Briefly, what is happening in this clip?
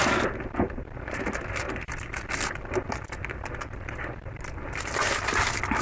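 Paper and plastic packaging crinkling and rustling in several bursts while a handbag is handled and opened out, with scattered light clicks and taps in between.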